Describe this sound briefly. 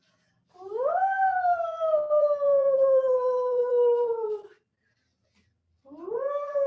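A woman's voice imitating the wind with long drawn-out "ooh" sounds that slowly fall in pitch.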